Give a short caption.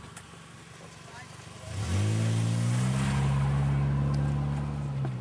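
A passenger car driving close past.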